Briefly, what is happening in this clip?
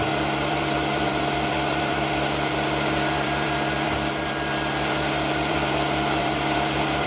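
Milling machine running with a hand-ground T-cutter, made from an old blunt end mill, taking a continuous cut in a workpiece held in a vise. Steady motor and spindle hum with cutting noise and a fast low pulsing.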